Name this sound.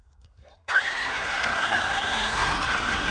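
RC truck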